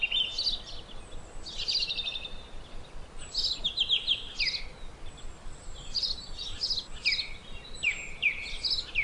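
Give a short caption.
Birds chirping and singing: a busy, continuous chorus of short chirps, trills and falling whistled notes.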